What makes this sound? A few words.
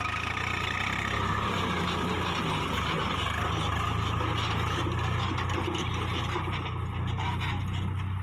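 tractor engine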